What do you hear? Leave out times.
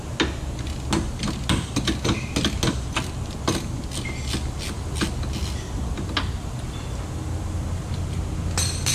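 Metal hand tools clinking and knocking on the drive-shaft bolts of a Suzuki Every 4x4 as a wrench works them loose.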